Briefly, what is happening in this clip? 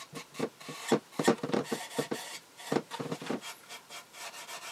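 Cloth rag rubbed over a small wooden radio cabinet in quick, short wiping strokes, applying a coat of shellac.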